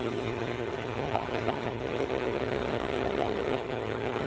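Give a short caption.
Onboard running sound in a JR 201-series electric multiple unit motor car. Wheels clatter over the rails under a steady rumble, while the chopper-controlled traction motors and gears whine.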